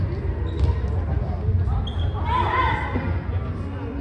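A handball bouncing and thudding on a sports-hall floor, echoing in the large hall, with players calling and shouting loudest a little after halfway.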